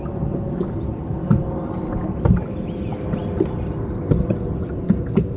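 Small waves slapping against a boat hull in short, irregular knocks, about one a second, over a steady low hum. A thin, steady high tone runs underneath.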